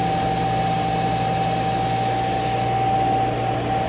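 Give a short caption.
CNC router and its dust extraction running with a steady whir and a strong steady whine.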